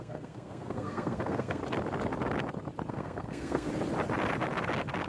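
Heavy wind buffeting on the microphone of a moving motorcycle, in uneven gusts, with the motorcycle's engine running underneath.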